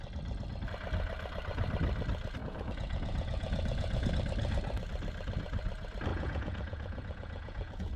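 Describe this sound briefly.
Fishing boat's engine running steadily at low revs, a constant low-pitched drone.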